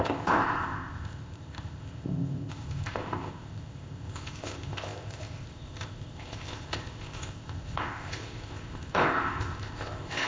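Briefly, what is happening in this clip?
Projector parts being handled and set down on a workbench.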